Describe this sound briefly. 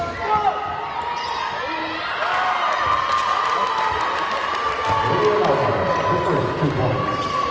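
Live basketball game sounds in a sports hall: the ball bouncing on the court with sharp knocks, under scattered calls and chatter from players and spectators.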